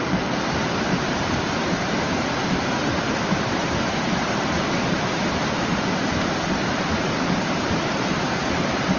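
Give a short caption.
Steady rush of heavy rain and floodwater pouring down a street, with a few sharp taps now and then.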